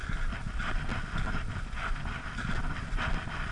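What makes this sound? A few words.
wind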